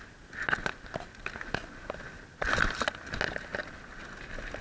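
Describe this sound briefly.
Mountain bike rattling and knocking as it is ridden over a rough dirt trail, with frequent irregular sharp clacks from bumps over steady tyre and trail noise.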